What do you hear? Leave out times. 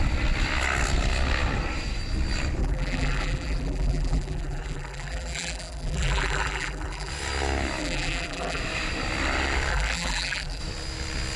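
Compass 7HV, an electric 700-size radio-controlled helicopter, in flight. Its rotor blades chop steadily under a high motor and gear whine, and the sound repeatedly swells and shifts in pitch as it passes back and forth.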